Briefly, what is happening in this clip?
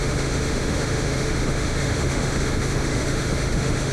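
Motor vehicle engine running steadily at an even pitch while driving along a gravel road, with tyre and wind noise.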